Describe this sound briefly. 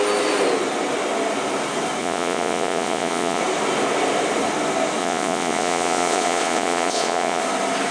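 Vacuum cleaner running steadily.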